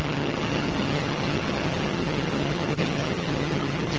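Steady outdoor background noise, a low rumble with hiss above it, and one faint click about three seconds in.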